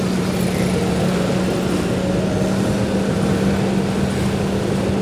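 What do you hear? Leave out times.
A vehicle's engine running at a steady speed along with road noise, on the move. There is a steady hum at one unchanging pitch.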